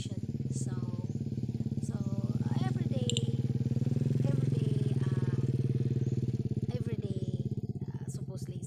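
Motorcycle engine running close by, growing louder to a peak around the middle and easing off again, with voices over it.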